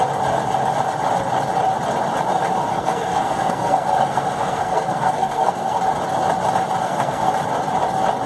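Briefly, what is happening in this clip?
Steady machine hum with one constant mid-pitched tone, like a small motor running without a break.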